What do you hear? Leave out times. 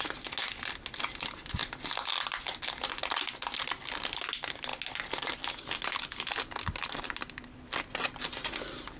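Foil trading-card booster pack crinkling and crackling as fingers pick at and pull its crimped top seal to tear it open.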